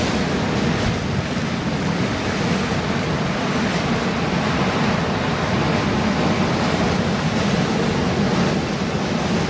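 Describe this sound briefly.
Ocean surf breaking and washing over the boulders of a rock wall, a steady rush with a heavy low rumble, with wind buffeting the microphone.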